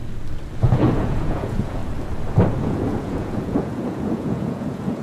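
Thunder rolling over rain, loudest about a second or two in, then dying away.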